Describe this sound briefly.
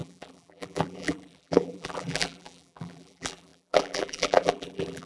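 Cardboard trading-card box and cards being handled as cards are worked out of the box.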